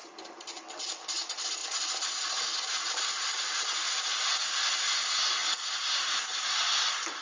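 Capresso EC Pro espresso machine's stainless steam wand blowing steam into the drip tray: it sputters and crackles at first, then settles into a steady loud hiss that eases off near the end.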